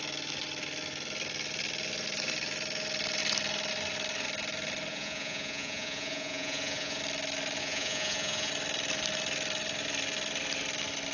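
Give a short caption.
Microcosm M89 miniature steam engine running steadily at speed, a steady hum with a continuous hiss of escaping steam over it.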